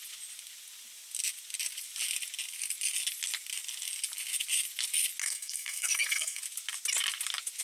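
White wood glue squeezed from a plastic squeeze bottle onto a board: faint, irregular spluttering and crackling as glue and air come out of the nozzle, with a few small clicks.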